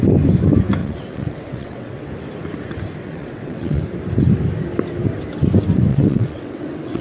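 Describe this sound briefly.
A car passing by.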